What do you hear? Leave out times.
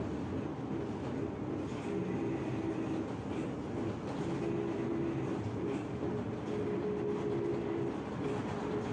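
ZiU-682G trolleybus heard from inside the passenger cabin while under way.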